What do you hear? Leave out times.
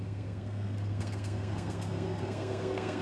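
D19E diesel-electric locomotive running toward the listener.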